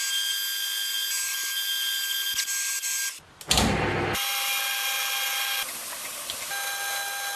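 Milling machine spindle turning an annular cutter through welded steel plate, a steady mechanical whine of several held tones. It breaks off abruptly about three and a half seconds in, resumes a moment later, and shifts slightly in pitch twice near the end.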